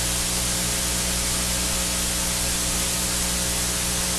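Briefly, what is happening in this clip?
Steady hiss with a low electrical hum underneath, unchanging throughout: the recording's noise floor, with no speech or other sound over it.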